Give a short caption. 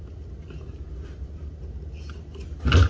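Handling noise from a hydraulic cable-lug crimper and heavy copper cable: light rustling and a small click.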